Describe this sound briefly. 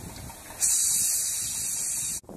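USATC S160 2-8-0 steam locomotive moving off slowly: a couple of heavy exhaust chuffs.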